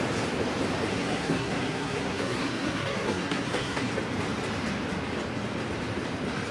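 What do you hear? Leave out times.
Intermodal freight train's double-stack well cars rolling past on the rails.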